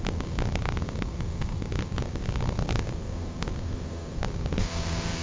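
Recording noise on a blank stretch of videotape: a steady low hum with scattered clicks and crackles. About four and a half seconds in it switches suddenly to an even hiss.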